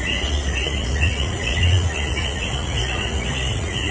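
Evening chorus of night insects: a steady high-pitched buzz with many short chirps repeating several times a second, over a faint low hum.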